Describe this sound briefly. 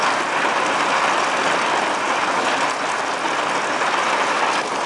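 Rain and hail falling in a steady, dense hiss. The sound changes abruptly a couple of times.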